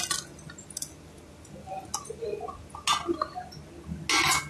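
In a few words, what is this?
spoon and pot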